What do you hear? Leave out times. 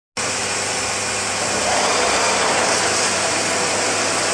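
Edwards Pearson PR6 CNC hydraulic press brake running, with a steady hum carrying several constant tones.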